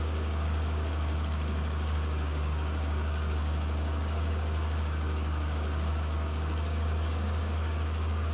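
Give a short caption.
International Harvester 826 tractor engine running steadily with a deep, even drone while it pulls a cultivator through corn rows.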